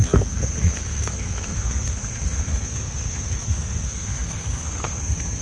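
A tabby cat eating dry kibble from a plastic tub, with a few faint crunching clicks, over a steady high-pitched background trill.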